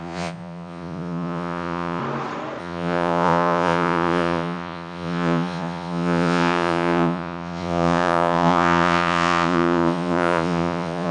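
Off-road racer engines revving hard and backing off again in about four loud surges, the pitch climbing and dropping with each.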